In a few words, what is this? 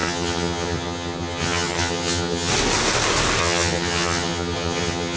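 tissue paper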